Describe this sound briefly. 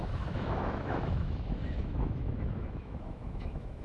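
Steady rush of airflow buffeting the microphone in flight under a paraglider.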